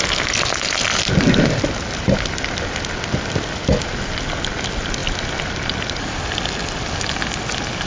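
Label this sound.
frying pan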